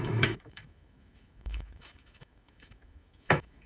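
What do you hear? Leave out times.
Small metal lathe's spindle motor run briefly for a thread-cutting pass.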